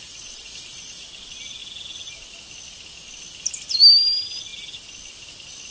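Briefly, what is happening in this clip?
Golden lion tamarins calling.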